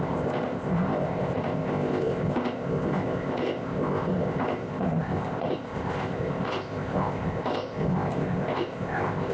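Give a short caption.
JR East 701 series electric train running along the track, heard from inside the car: a steady running rumble with wheels clicking over rail joints again and again.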